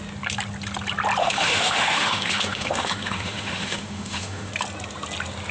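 A bucket of liquid probiotic bacteria mix being poured into an aerated biofloc fish pond, splashing and trickling onto the water. The pour is heaviest in the first few seconds and thins to scattered drips and splashes.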